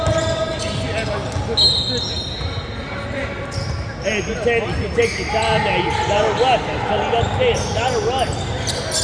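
Indoor basketball game on a hardwood gym floor: a short referee's whistle about one and a half seconds in, then sneakers squeaking in short rising-and-falling chirps and a basketball bouncing, with voices in the echoing hall.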